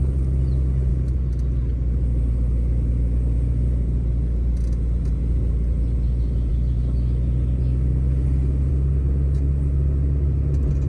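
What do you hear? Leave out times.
Car engine and tyre noise heard from inside the moving car's cabin, a steady low drone.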